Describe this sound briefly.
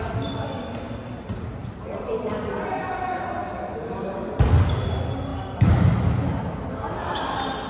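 A volleyball being struck during rallies in an echoing gym, with sharp slaps of the ball.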